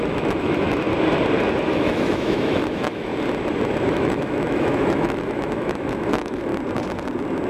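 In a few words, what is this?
car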